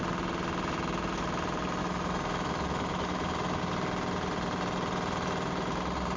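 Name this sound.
air conditioner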